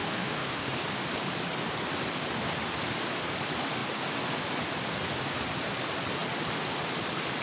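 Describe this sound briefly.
Stream water cascading down sloping rock slabs and between boulders: a steady, even rush with a bright hiss, unchanging throughout.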